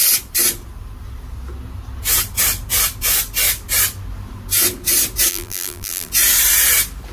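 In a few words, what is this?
spray adhesive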